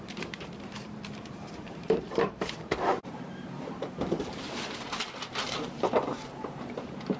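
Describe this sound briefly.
Wrapping paper rustling and crinkling as hands fold it around a painted canvas, with scattered knocks and taps of the canvas and hands on a wooden tabletop.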